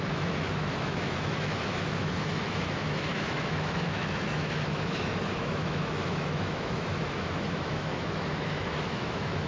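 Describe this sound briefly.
Steady rushing noise of typhoon wind and weather, with a low steady hum underneath.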